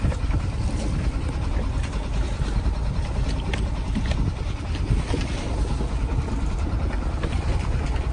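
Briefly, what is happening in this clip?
Sailboat's engine running steadily with a constant hum.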